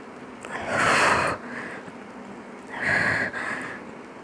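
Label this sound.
breathing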